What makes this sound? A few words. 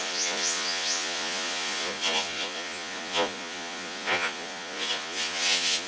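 bamboo poles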